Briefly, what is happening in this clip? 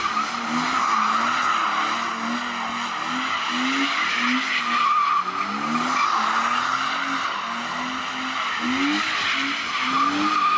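BMW 325i (E36) with its 2.5-litre straight-six revving up and down in repeated short rises while the rear tyres squeal continuously as the car drifts in circles on wet asphalt.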